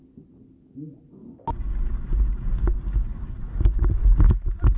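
Wind rushing over a skier's helmet-camera microphone on a downhill run: a loud, steady low rumble with scattered knocks, starting abruptly about one and a half seconds in after a quieter stretch.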